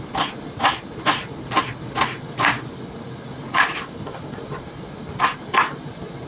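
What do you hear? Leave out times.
Kitchen knife chopping tomatoes on a wooden chopping board.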